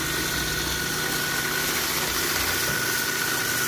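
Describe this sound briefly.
Roomba s9 robot vacuum running while edge-cleaning along a baseboard.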